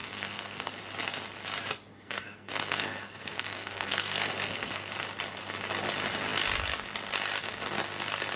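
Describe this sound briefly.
High-voltage arc from a neon sign transformer crackling and sizzling as it burns across foil and a circuit board.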